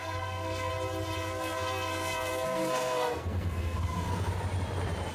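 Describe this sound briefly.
Air horn of a Union Pacific freight led by an EMD GP40-2 locomotive: a short blast.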